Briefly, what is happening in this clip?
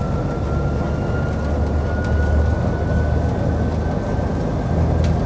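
Airliner takeoff roll heard from inside the cabin: a heavy low rumble from the wheels on the runway under an engine whine that rises slowly in pitch as the aircraft accelerates.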